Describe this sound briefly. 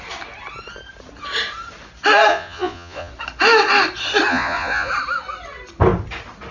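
A man laughing hard in several loud bursts with short breaks between.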